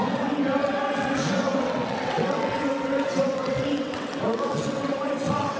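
A man's voice over the arena PA, drawn out in long held notes with short breaks between them.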